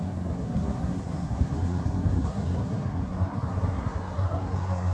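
Steady low hum of an idling engine, its higher tones fading out about three and a half seconds in.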